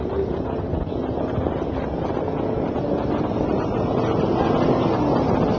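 Racetrack background noise while the harness field moves up behind the mobile starting gate: a steady rushing noise that slowly grows louder, with faint distant tones.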